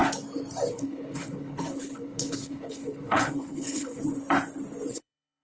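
Wooden spatula stirring and tossing cooked rice in a nonstick pan: irregular scrapes and taps against the pan, the loudest a little past three seconds in and again about a second later, over a faint steady hum. The sound cuts off abruptly about five seconds in.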